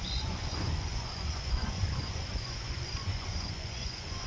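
Insects chirping in a steady high-pitched pulse, about three chirps a second, over a low rumble.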